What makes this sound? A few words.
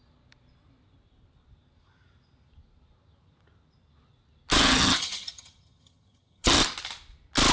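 airsoft gun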